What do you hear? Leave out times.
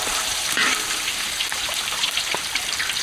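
Chopped herbs and stalks sizzling in a large metal wok over a wood fire, stirred with a metal spatula that scrapes and clicks against the pan.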